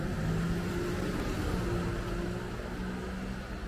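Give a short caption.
A motor vehicle passing near the street.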